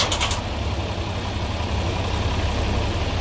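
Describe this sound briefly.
A John Deere 4020 tractor engine runs steadily and swells in level a few times as the loader tractor pulls a stuck truck whose rear wheel will not turn. Sharp knocks and clanks come now and then.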